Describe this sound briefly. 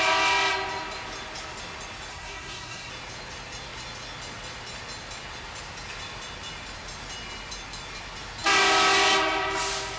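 Air horn of an approaching ex-Santa Fe GP60M diesel locomotive leading a freight train, sounding a series of blasts, mostly long with a couple of short ones.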